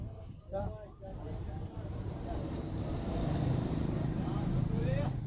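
A motor vehicle's engine running close by, growing steadily louder from about a second in and easing off near the end, with voices in the background.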